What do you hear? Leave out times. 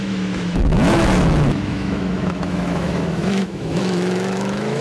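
1953 Gordini Type 24S racing car's straight-eight engine driven hard: the note climbs again and again through the revs and drops sharply at each gear change.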